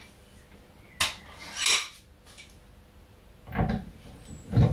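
Metal tool clinks as a long-handled wrench with a 21 mm socket is fitted onto a car's wheel nuts: a few separate clicks, the loudest a sharp clank about two seconds in, then duller knocks near the end.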